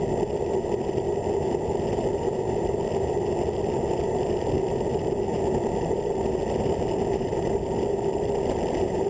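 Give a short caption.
Wind rushing over the microphone of a handlebar-mounted camera on a road bike descending at speed: a loud, steady low rumble.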